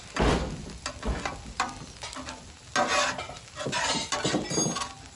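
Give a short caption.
Two metal spatulas scraping and chopping eggs on a flat-top griddle, the eggs sizzling underneath.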